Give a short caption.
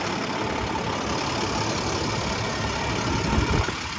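A truck engine running at idle, with a few sharp knocks along the way.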